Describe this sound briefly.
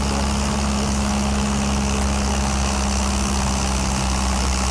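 Farm tractor's diesel engine running hard at a steady pitch under full load, pulling a weight sled.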